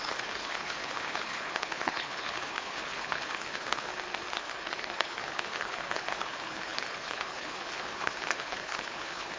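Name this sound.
rain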